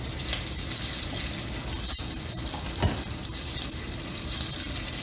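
Breaded, double-dredged trout fillet deep-frying in hot oil in a pot: a steady sizzle with fine crackles and pops, the fillet close to done.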